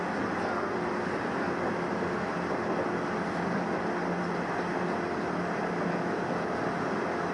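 Nishitetsu electric train running at speed, heard from inside the car: a steady running noise with a faint steady low hum and no change in pace.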